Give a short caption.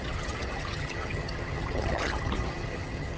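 Liquid pouring and splashing during kitchen work.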